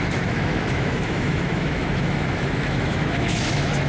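Steady low mechanical hum and rumble, with a short hiss about three and a half seconds in.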